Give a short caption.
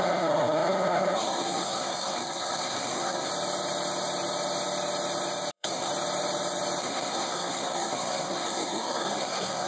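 Steady machine hum with a haze of air noise while an electrostatic powder-coating gun sprays powder onto a hanging steel bar.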